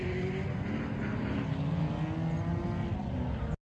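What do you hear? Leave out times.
Two drift cars, Mazda RX-8s, sliding in tandem: their engines rev up and down while the tyres squeal.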